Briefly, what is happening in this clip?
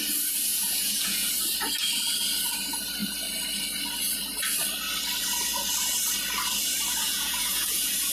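JCB 3DX backhoe loader working: a steady rushing noise of its diesel engine and hydraulics, broken by a few sharp knocks.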